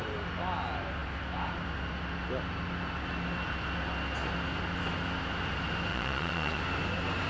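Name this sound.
diesel locomotive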